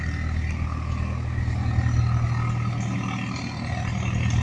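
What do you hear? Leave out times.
A steady low mechanical hum, like a motor running, holding the same pitch throughout.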